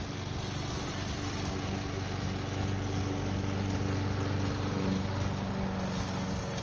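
Craftsman walk-behind gas lawn mower engine running steadily under load while cutting grass, a little louder in the middle as it passes close.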